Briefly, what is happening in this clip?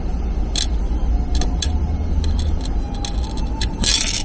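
Scattered small clicks and taps of metal tweezers and a tiny part against a stainless steel tray and a small plastic part.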